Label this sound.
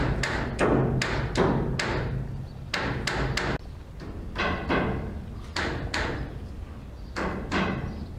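knocking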